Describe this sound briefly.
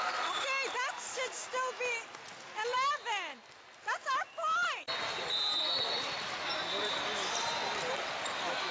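Volleyballs being hit and bouncing on indoor courts, mixed with players' shouts and a crowd talking, in a large hall.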